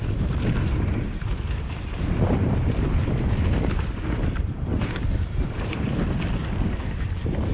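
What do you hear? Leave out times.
Wind rushing over the microphone of a mountain bike rider on a dirt trail, over the bike's rattle and frequent knocks from bumps.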